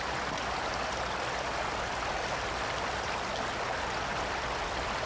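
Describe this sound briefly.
Shallow stream flowing over stones, a steady, even rushing.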